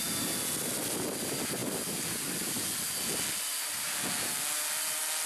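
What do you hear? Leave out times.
A hexacopter's six brushless motors and propellers buzzing in flight: a steady, many-toned drone with a high whine, its pitch drifting a little as the motors adjust speed. It grows gradually fainter as the craft climbs away.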